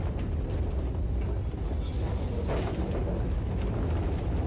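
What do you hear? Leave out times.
Old open electric tramcar of the Sintra tramway running along its track: a steady, loud rumble and rattle of the wheels on the rails, with faint brief squeals.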